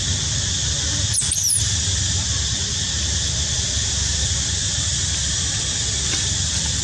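Newborn baby macaque squeaking: a few short, high-pitched squeals that glide up and down about one and a half seconds in, over a steady low rumble and a high hiss.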